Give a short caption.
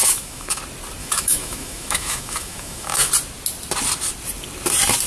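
Scissors snipping notches into scored card: quiet, irregular short snips, with soft rustling of the card between cuts.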